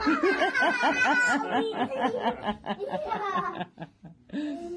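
Hearty laughter: a fast run of short 'ha' syllables, about four a second, for some three seconds, then a pause and a brief last burst of laughing near the end.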